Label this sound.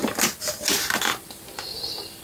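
magazine pages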